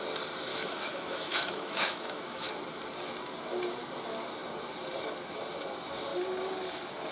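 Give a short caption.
Sugar water simmering in an aluminium pot, with a steady hiss. A few sharp knocks sound over it.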